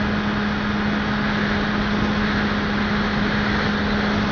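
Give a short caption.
Electric brushless outrunner motor and propeller of an RC foam plane in flight, recorded on board.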